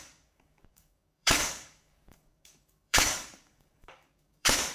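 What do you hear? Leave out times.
ICS MARS PDW9 airsoft electric gun firing single shots on semi-auto.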